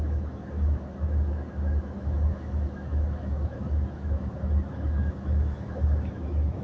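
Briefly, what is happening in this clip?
A boat's engine running with a steady low drone, with wind buffeting the microphone.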